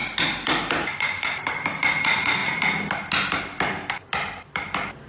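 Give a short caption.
Hand chisels and gouges cutting into wood in quick runs of sharp taps and scrapes, with pauses between.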